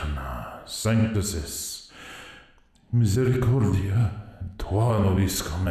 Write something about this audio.
Speech > Solo speech
Creepy Latin Speech 3 Prayer or Summoning Deep Voice
Deep voice saying random Latin words, praying, summoning, spell, chanting. Made for a story.
creepy, drama, eerie, ghost, Gothic, haunted, latin, prayer, praying, preist, scary, sinister, spookie, spooky, summoning, thrill